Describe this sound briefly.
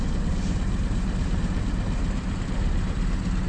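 Small boat's outboard motor running steadily.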